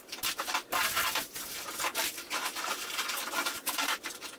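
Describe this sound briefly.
Rustling, crinkling and clicking as survival-kit items and their plastic packaging are handled and stuffed into a nylon backpack.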